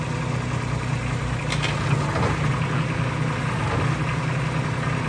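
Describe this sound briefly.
Komatsu PC05-6 mini excavator's three-cylinder diesel engine running steadily while the machine travels on its rubber tracks.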